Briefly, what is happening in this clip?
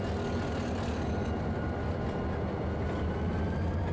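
A long freight train of tank cars rolls past close by, just behind its lead EMD DDM45 diesel locomotive. Under it runs a steady low rumble, with occasional clicks of wheels over rail joints.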